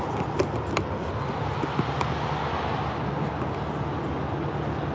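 Several sharp clicks and knocks of a phone camera being handled and repositioned, mostly in the first two seconds, over a steady rushing background noise.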